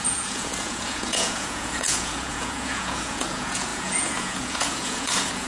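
Paperboard product box handled and opened by hand: a few sharp clicks and snaps of card as the flap is worked loose, three of them loud, over a steady low background hum.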